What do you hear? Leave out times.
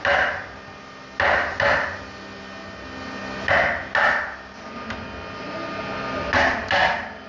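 Wooden mallet striking a wood chisel, chopping a notch into a wooden board.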